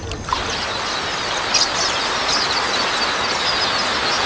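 A huge flock of red-billed queleas: a dense, steady din of countless small chirps from thousands of birds, setting in about half a second in.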